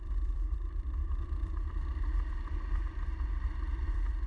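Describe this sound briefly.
Steady wind buffeting and road rumble on a handlebar-mounted camera while riding a bicycle over paved streets.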